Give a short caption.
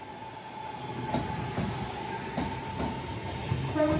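Two coupled Class 323 electric multiple units approach and run past along the platform.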